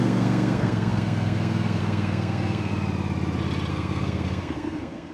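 Gravely ZT HD zero-turn mower's engine catching off the starter and running steadily at about half throttle. About four and a half seconds in, the note drops and the sound falls away as the engine is throttled down.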